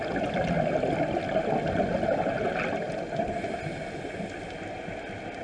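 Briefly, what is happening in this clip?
Underwater sound of a scuba diver breathing through a regulator.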